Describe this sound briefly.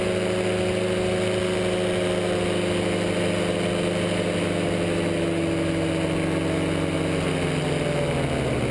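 Powered parachute's engine and propeller running steadily in flight, over a steady rush of air.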